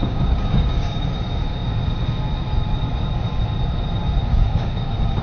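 Model trains running on the layout: a steady low rumble of wheels on track with a constant high-pitched whine and a few faint ticks.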